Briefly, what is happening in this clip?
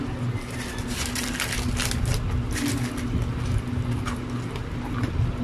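Close-miked ASMR eating sounds: chewing crispy fried chicken.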